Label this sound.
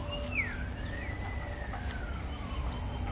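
siren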